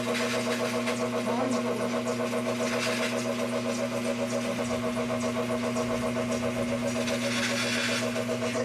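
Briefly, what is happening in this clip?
Glass bevelling machine's horizontal wet wheel running with a steady motor hum and a slight pulsing.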